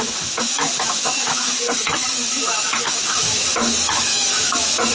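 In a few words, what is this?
spatula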